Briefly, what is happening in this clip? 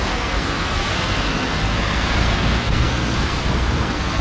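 A train passing through the station at speed.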